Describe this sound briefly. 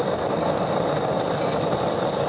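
Gas forge burner firing into a cylindrical fire chamber, a steady, even rushing noise of the flame.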